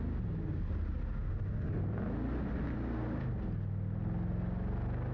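Formula Offroad buggy's V8 engine at full throttle on a steep sand hill climb. The revs rise and fall as the tyres spin in the sand and the car bounces off the slope.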